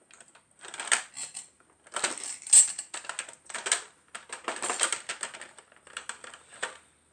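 Plastic makeup bottles, tubes and compacts clicking and clattering against each other in a clear plastic box as hands rummage through them, in irregular runs of rattles.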